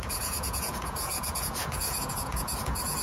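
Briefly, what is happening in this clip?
Coloured pencil scratching faintly on paper as a small swatch is shaded and a label is written beside it.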